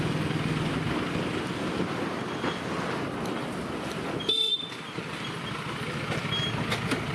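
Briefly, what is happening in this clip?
A police jeep's engine running steadily close by, with people's voices over it; the sound changes abruptly a few times where the footage is cut.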